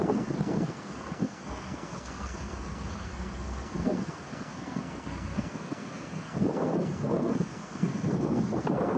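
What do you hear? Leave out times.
Cars driving slowly past one after another, engine and tyre noise swelling as each one goes by, with wind buffeting the microphone. No sirens are sounding.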